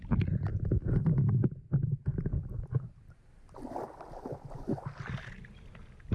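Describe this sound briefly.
Water sloshing and splashing around a waterproof action camera as it dips in and out of the surface during a swim, with irregular knocks and gurgling.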